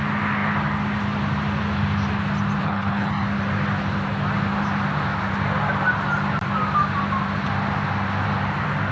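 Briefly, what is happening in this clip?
Outdoor ambient sound at a rocket launch pad: a steady low hum under a constant hiss.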